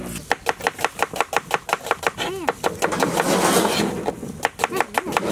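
Cinnamon bark being cracked with a stone roller on a flat grinding stone: rapid, even knocks, about six a second, in two runs with a pause between them.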